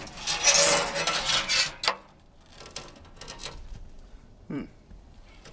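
Sheet-metal lid of an Eaton Cutler-Hammer oil well controller enclosure being opened: metal scraping on metal for about two seconds, ending in a sharp clank, then a few lighter knocks.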